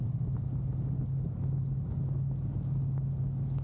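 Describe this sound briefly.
Harley-Davidson V-twin motorcycle engine running at a steady cruise, a constant low drone, with wind and road hiss on the ride through rain.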